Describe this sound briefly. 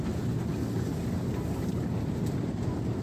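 Escalator running: a steady, low mechanical hum with an occasional faint click.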